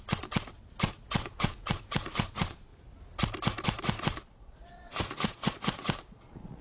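Airsoft rifle firing rapid sharp shots, about five a second, in three strings: one of about three seconds, then two shorter ones of about a second each with brief pauses between.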